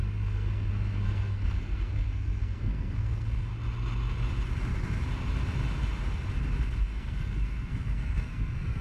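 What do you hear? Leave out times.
Sport motorcycle engine running at road speed with wind rushing over the microphone.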